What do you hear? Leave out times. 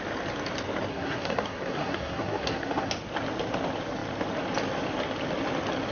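Model goods train running on the layout: the model NER class 398 locomotive's small motor and gears whirring steadily, with the wagons' wheels clicking irregularly over rail joints and pointwork.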